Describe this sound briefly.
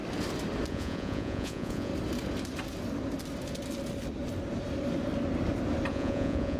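Tram running on snowy track past the microphone, with a steady motor hum and rolling noise.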